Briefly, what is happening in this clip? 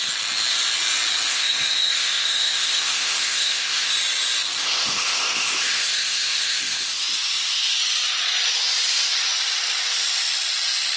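Electric angle grinder running continuously against the steel of a railroad-track anvil, its pitch dipping and rising as the wheel bears into the metal.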